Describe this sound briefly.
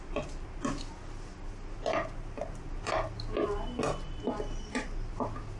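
Spoon tapping and scraping leftover green masala paste out of a plastic container into a metal pot of tomato puree: a string of irregular sharp clicks and taps.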